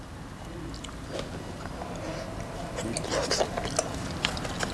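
Close-up mouth sounds of chewing a mouthful of baby octopus in chili sauce: soft wet smacks and small clicks that grow busier about halfway through.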